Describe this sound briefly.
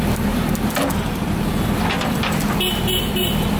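JCB 3DX Eco backhoe loader's diesel engine running steadily under load as its backhoe arm and bucket push against a big tree stump, with scattered sharp knocks throughout.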